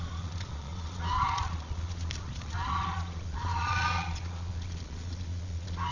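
A bird honking: four short calls a second or two apart, the third the loudest, over a faint steady low rumble.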